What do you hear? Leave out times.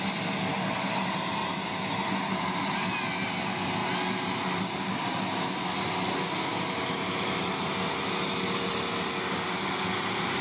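Rat rod engine held at high revs through a long burnout, its rear tyres spinning on the pavement.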